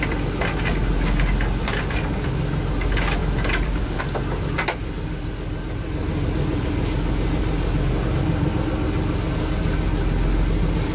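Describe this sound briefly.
Boat engine running at a steady pitch.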